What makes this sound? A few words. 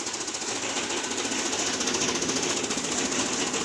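chaff cutter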